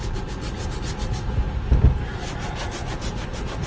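A small piece of sandpaper rubbed quickly back and forth by hand over the leather toe of a work boot, a rapid rasping of about seven strokes a second, smoothing out rough, stained spots on the upper. A dull knock sounds about two seconds in.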